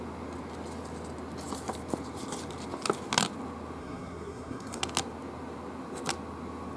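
Paper pages of a rules booklet being turned and handled: a cluster of short rustles and flicks, loudest about three and a half seconds in, then a few single flicks near the end, over a steady low hum.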